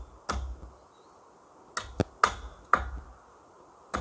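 Footsteps, each a dull thud with a sharp crackle, about two a second in short runs of three with pauses between.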